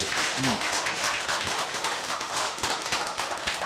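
A roomful of people clapping their hands: a dense, steady round of applause.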